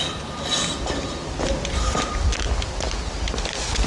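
Footsteps of a person walking down metal loading ramps and across concrete: a run of irregular knocks, a few seconds long.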